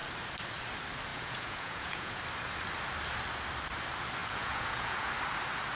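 A spoon stirring black-eyed peas and cubed Spam in a metal camp pot: soft stirring sounds with a few sharp clicks.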